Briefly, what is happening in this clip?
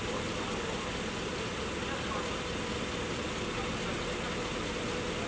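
Parked police SUVs idling with a steady hum, under faint, distant voices.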